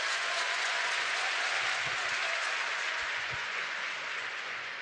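A large crowd applauding, a dense sustained clapping that gradually dies down toward the end.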